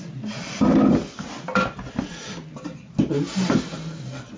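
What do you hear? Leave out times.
Wooden blocks and a cordless drill being handled: a string of sharp knocks and scrapes of wood being moved and set against wood.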